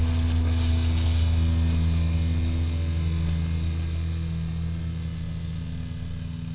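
Formula 200 EVO motorcycle engine running steadily while cruising, with wind and road noise, as heard by the on-bike camera. It gets gradually quieter in the second half as the throttle eases off.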